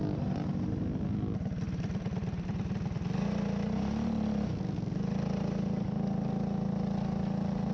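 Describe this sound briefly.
Racing go-kart engine heard from on board the kart, running hard.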